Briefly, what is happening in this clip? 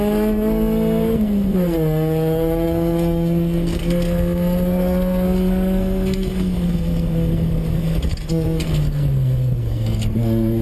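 Honda CRX's four-cylinder engine heard from inside the cabin, driven hard on an autocross course. Its pitch repeatedly climbs under throttle and falls off as the driver lifts and brakes, with several sudden drops.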